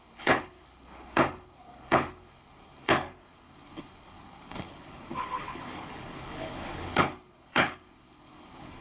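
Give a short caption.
Carving gouge driven into cedar wood with a mallet.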